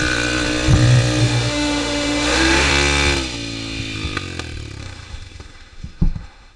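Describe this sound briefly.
Yamaha XTZ 125's single-cylinder four-stroke engine, through an aftermarket Protork exhaust, revving up and down repeatedly under load as the bike struggles in a rut on a steep dirt climb.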